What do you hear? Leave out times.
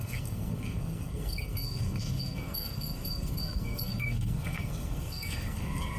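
Light splashing of water as a baby monkey moves about in a shallow basin of soapy water. Behind it are a steady low rumble and many short, high-pitched chirps and ticks.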